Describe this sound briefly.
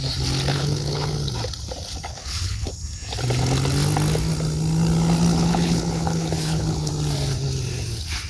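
A person's low voice imitating a truck engine.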